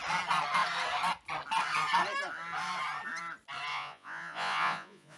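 Flock of domestic geese honking, many calls overlapping in bursts with short breaks and dying down near the end: agitated honking during a fight in the flock, with one gander being set upon.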